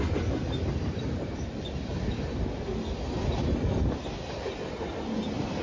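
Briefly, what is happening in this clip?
A train rolling past: a steady rumble of cars and wheels on the rails.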